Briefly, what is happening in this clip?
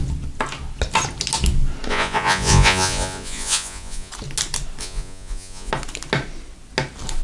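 Red and yellow glitter slime clicking as long acrylic nails press and poke into it.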